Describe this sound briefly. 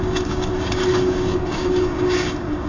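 A steady droning hum with one held tone, like a nearby engine or passing traffic.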